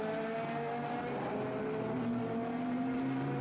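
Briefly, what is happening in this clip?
Chrysler Viper GTS-R race car's V10 engine running hard, its revs dropping steeply on downshifts under braking and climbing again through the gears as it accelerates past and away, with several sharp pitch drops at the upshifts.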